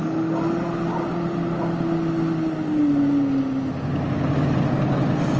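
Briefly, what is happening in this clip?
Street traffic: motor vehicles driving past on an asphalt road.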